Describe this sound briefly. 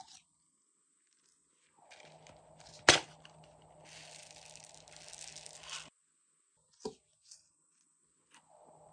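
Hard plastic toy containers being handled, with sharp plastic clicks and knocks and stretches of rustling.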